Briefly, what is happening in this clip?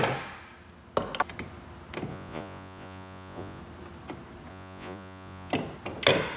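Metal bar clamps being loosened and taken off a glued-up block of wood strips: clicks and rattles of clamp screws and jaws.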